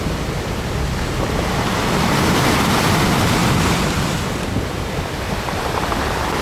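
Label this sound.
ocean waves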